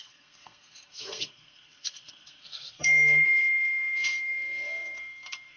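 A single chime about two and a half seconds in: a short lower tone and a clear high ringing tone that fades slowly over two to three seconds. Faint rustles of paper and pen come before it.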